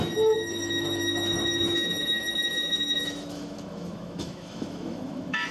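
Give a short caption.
Class 484 train's sliding passenger doors closing.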